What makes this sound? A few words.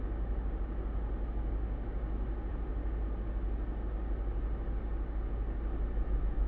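rumble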